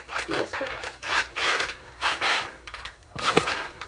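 Backyard trampoline being bounced on: the springs and mat give a series of creaks, clanks and jangles with each jump, coming irregularly about every half second, with a sharper clank about three and a half seconds in.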